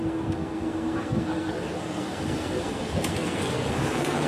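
Road traffic moving off across a level crossing as the barriers lift: car and van engines and tyres, getting louder near the end as a car passes close. A steady hum stops about a second in.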